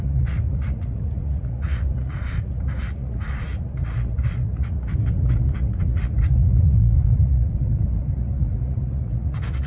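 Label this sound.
paintbrush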